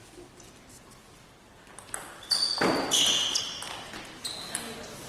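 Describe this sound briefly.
Table tennis rallies: the ball clicking back and forth between bats and table in quick exchanges, four rallies in all. Most end in a loud burst of shouting and cheering.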